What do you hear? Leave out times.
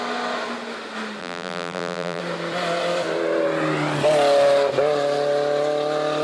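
Small rear-engined Fiat 600-type hillclimb race car, its engine lid open, racing uphill past at full throttle.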